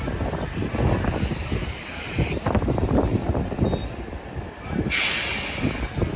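New York City subway train moving through the station, wheels clanking over rail joints and squealing faintly at times, with a short burst of hissing air about five seconds in.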